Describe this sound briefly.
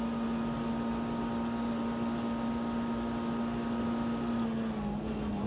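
Skoda Favorit Group A rally car's four-cylinder engine held at steady high revs, heard from inside the cabin over road and tyre noise.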